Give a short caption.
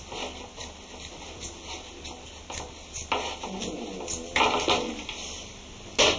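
A thin, knot-free pine splint being split lengthwise by hand along its growth rings, the wood fibres crackling and tearing in a string of small cracks.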